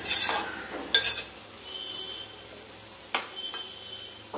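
A spoon stirring chopped cabbage in an aluminium pressure cooker, scraping and knocking against the pot's side in several sharp clinks. The loudest clink comes near the end.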